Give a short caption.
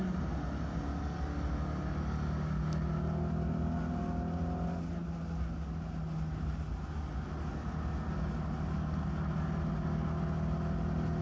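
Xcar race car's engine heard onboard while racing.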